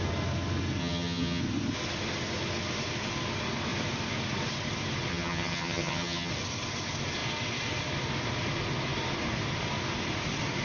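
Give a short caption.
Freight train running past: Norfolk Southern diesel locomotives working a loaded coal train, a steady engine drone under rumbling wheels on rail.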